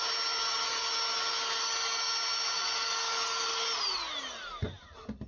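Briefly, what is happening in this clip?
Ryobi cordless trim router running at full speed with a steady high whine as it routes the edge of a maple mallet handle.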